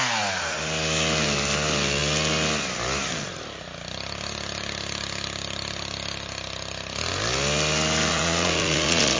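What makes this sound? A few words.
chainsaw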